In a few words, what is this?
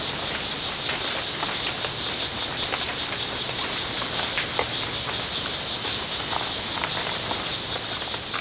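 insects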